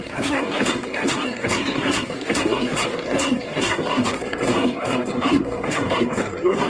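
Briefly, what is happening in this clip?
Old 18 HP stationary diesel engine running steadily.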